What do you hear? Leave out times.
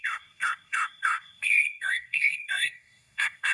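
Chinese hwamei singing loudly: a burst of varied whistled phrases.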